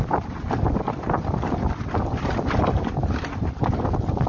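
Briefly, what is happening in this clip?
Wind buffeting the microphone over the rumble of a vehicle driving a rough, stony dirt track, with irregular sharp knocks and rattles from the bumps.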